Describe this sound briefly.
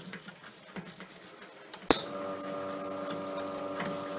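A stiff-bristled brush scrubbing inside an espresso machine's group head, its bristles scratching against the metal to clear out ground coffee.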